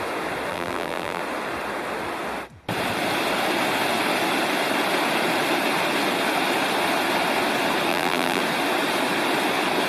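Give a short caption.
Big Creek's rushing water: a steady wash of a fast mountain creek.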